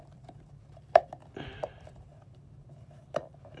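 A few sharp clicks and knocks from handling a SeaSucker bike rack's suction-cup mount, the loudest about a second in, with a brief rustle partway through.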